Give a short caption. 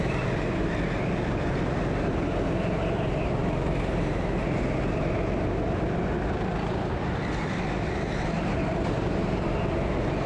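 6.5 hp racing go-kart engine running at race pace.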